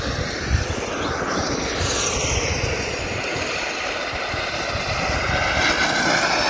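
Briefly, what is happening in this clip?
MightE electric motor of a Bambino kart whining as the kart laps, rising and falling in pitch as it speeds up and slows, and loudest as it passes nearest.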